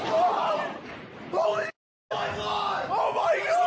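A nearby thunderclap rumbling on after a lightning strike, with people yelling in alarm over it; it stops dead about two seconds in, and more excited shouting follows.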